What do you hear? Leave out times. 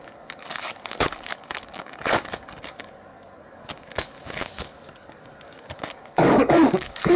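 Foil trading-card pack wrappers crinkling and cards being handled, with scattered sharp crackles.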